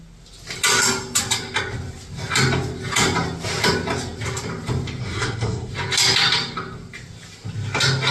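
Adjustable pliers working the metal union nuts of a radiator valve as they are tightened: a series of irregular metallic clicks and knocks, the loudest about six seconds in.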